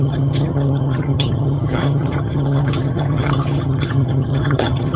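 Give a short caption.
Close-miked chewing and mouth sounds of a person eating rice and dal by hand: soft, scattered clicks and small crunches.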